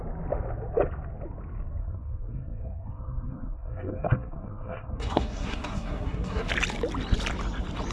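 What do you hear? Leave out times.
A husky's paws splashing and sloshing through a shallow stream, picked up close by a collar-mounted camera, with the water trickling over the rocks.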